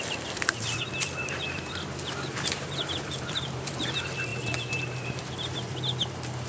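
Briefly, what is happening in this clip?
Two-week-old chicks peeping: many short, high chirps in quick runs, faint and continuous.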